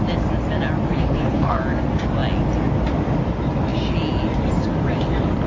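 Jet airliner heard from inside the cabin: a loud, steady roar of engines and rushing air, with faint voices underneath.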